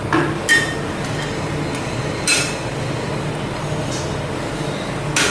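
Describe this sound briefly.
Metal spatulas scraping and clacking on a frozen steel cold plate as rolled ice cream base is spread thin.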